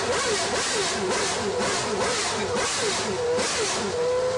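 Renault Formula One car's engine being blipped on the throttle in quick, even repeats, about three a second, its pitch rising and falling each time. Near the end it settles into a steady high idle.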